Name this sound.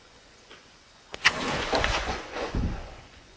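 rustling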